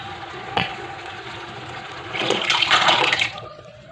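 Boiled dal poured from a vessel into a hot kadhai of fried masala: a watery pour and splash over a low sizzle, louder for about a second near the middle. A sharp metal clink comes just under a second in.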